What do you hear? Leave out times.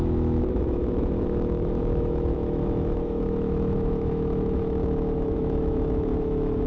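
The V4 engine of an Aprilia RSV4 RF sports bike running through an SC-Project CRT exhaust at a steady cruise.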